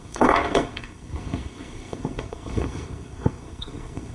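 Two sharp knocks close together about half a second in, then a few faint taps: a Honda CRF450R seat being pushed down and slid forward so its brackets engage the seat clips.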